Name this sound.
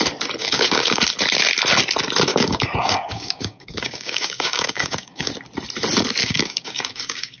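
foil wrapper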